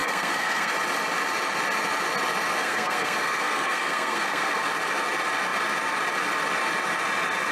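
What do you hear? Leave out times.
A coal forge's air blower running loud and steady, forcing air up through the firepot, together with the hiss of a handheld gas torch lighting lump charcoal.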